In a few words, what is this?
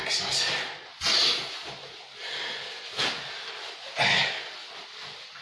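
breathing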